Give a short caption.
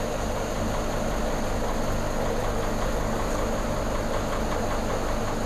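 Aquarium filtration running: an air-driven sponge filter and an internal power filter give a steady hum under a hiss of bubbling water.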